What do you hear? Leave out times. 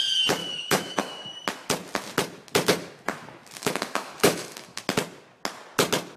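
Garden fireworks going off in quick succession: many sharp bangs and crackles.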